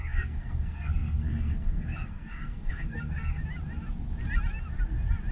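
A large flock of geese honking, many short calls overlapping without a break, over a steady low wind rumble on the microphone.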